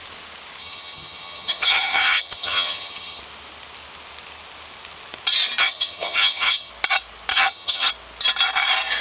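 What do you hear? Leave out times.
Oil sizzling in a cast-iron Dutch oven over campfire coals, broken by several bursts of a utensil scraping and stirring in the pot as the fried pieces are lifted out.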